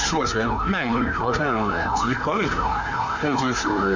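Police car siren in fast yelp mode: a wail rising and falling about four times a second, steady throughout.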